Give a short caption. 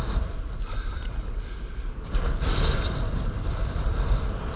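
Wind buffeting the microphone over the rushing water of a breaking wave as a stand-up paddleboard rides it.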